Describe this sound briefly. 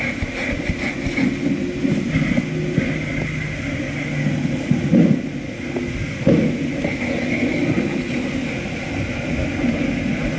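Vacuum cleaner running steadily with a faint whine while its ribbed hose nozzle sucks along the seat base and door sill, with a few knocks as the nozzle hits the trim.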